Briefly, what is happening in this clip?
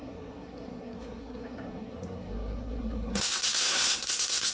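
Electric welding on sheet steel.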